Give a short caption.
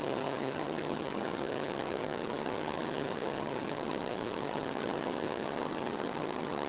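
A high, fast-flowing river rushing steadily past the bank.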